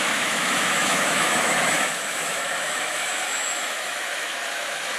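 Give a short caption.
John Deere 9520RX track tractor running under load while pulling a grain cart.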